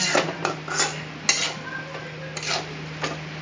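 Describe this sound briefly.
Metal spatula scraping and knocking against an aluminium kadai as chopped radish leaves and radish pieces are stirred. The strokes come at an uneven pace.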